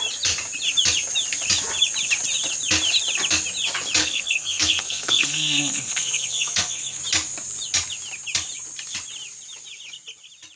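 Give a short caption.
A flock of young broiler chicks peeping all the time in short, falling chirps.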